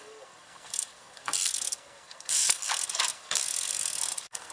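Trials bike's freehub ratcheting in about five short buzzing bursts as the pedals are spun back and forth between hops.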